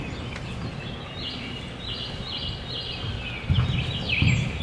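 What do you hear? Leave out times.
A chorus of birds chirping and trilling in quick, overlapping high calls, with a dull thump of bare feet on the wooden floor now and then.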